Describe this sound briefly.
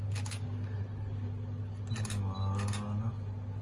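Steady low hum of a restaurant kitchen.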